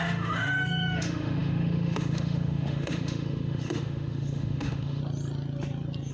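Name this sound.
rooster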